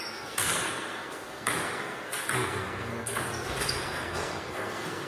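Celluloid table tennis balls striking paddles and table tops: irregular sharp pings, about one a second, ringing briefly in a large hall.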